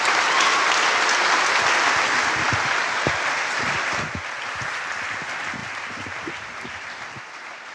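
Audience applauding, the clapping fading away steadily over the second half.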